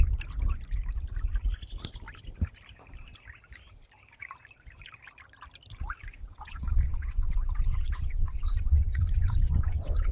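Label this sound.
stream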